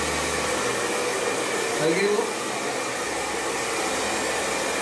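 Handheld hair dryer blowing steadily while a man's hair is blow-dried and styled. About two seconds in there is a brief rising sound.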